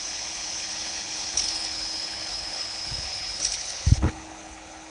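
3D printer's stepper motors whining at a steady high pitch while the print head traces long straight lines, shifting pitch with a faint click at each change of direction about every two seconds. Near the end a low thump comes and the whine stops.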